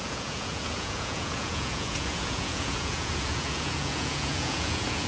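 Heavy downpour: a steady hiss of rain falling on an umbrella overhead and on wet pavement, with a low rumble under it.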